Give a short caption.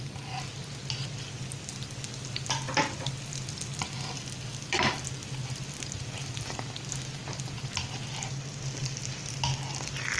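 A yeast-dough beignet frying in hot oil in a pan.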